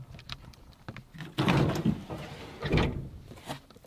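The rear of a Ford F-150 pickup being opened, tailgate and rear hatch: a long rattling clatter about one and a half seconds in, then a sharp clunk at about three seconds.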